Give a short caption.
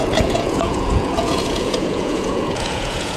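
Butter sizzling and crackling in a hot frying pan on a portable gas stove.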